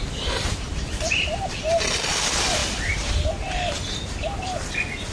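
A hoe scraping and chopping through weeds and soil in a few strokes, the longest about two seconds in. Birds call throughout, with short arching coos and high chirps.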